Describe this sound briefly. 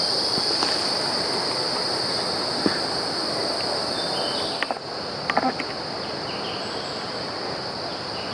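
Forest insects droning steadily at a high pitch.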